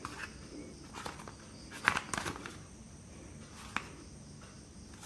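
Fingers handling and turning a small cardboard box, giving scattered light taps and scrapes, with the loudest cluster a little over one and a half seconds in.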